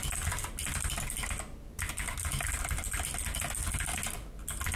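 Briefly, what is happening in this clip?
Fast touch-typing on an Ajazz AK33 mechanical keyboard: a dense, continuous run of key clicks, broken by a few short pauses.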